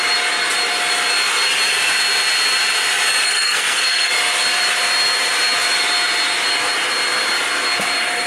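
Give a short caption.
Shark DuoClean stick vacuum running steadily while pushed over a tile floor: a continuous rush of air with a steady high motor whine.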